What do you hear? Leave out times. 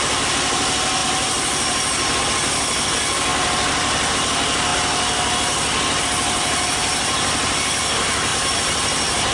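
Sawmill bandsaw and the stationary engine that drives it running steadily while teak is fed through the blade.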